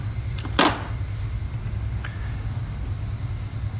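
A single sharp metallic click a little under a second in as small pliers bend the tip of a wrought-wire denture clasp, with a fainter click just before it and a faint tick about two seconds in, over a steady low hum.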